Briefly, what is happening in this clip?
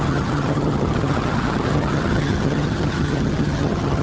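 Steady road and wind noise of a car driving at speed, with tyre rumble and air rushing past.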